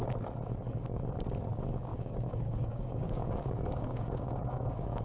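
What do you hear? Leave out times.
Mountain bike rolling along dirt singletrack: a steady low rumble of wind buffeting the microphone and trail vibration, with tyre noise and a few brief rattles and clicks from the bike.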